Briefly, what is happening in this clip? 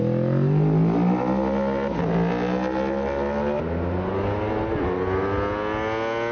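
1000 cc superstock racing motorcycles at full race pace. Each engine's note climbs in steps as it shifts up and drops away under braking and downshifts, over several passes.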